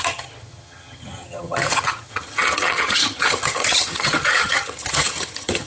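Plastic cling film over a tray of button mushrooms crinkling under a hand, a quick run of short crackles from about two and a half seconds in.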